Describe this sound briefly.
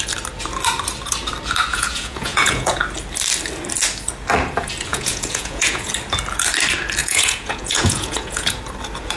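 Close-up eating sounds: chewing and sucking crab meat off pieces of shell, with frequent sharp clicks of shell and a spoon against a ceramic bowl.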